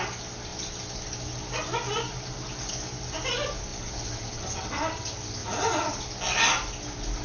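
Green-winged macaw babbling: about six short, separate chattering calls, the loudest about two-thirds of the way through.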